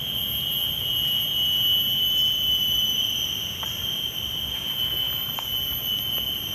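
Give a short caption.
Insects trilling outdoors in one steady, high, unbroken tone.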